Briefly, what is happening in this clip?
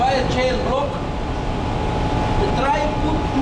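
Loud, steady drone of a ship's engine-room machinery, a deep rumble with a constant thin whine above it.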